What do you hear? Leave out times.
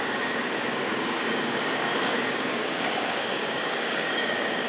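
Steady outdoor background noise.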